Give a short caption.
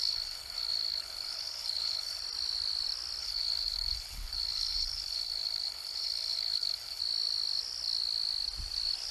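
Night insect chorus: a steady high trill with a regular pulsing pattern. A few low thumps break through.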